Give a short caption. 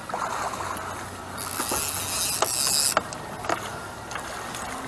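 A blue catfish being scooped up in a landing net beside a boat.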